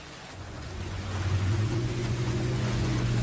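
A low, steady drone from the film soundtrack swells in about half a second in and holds over a faint hiss.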